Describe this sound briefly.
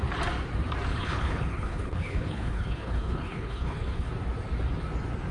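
Outdoor background.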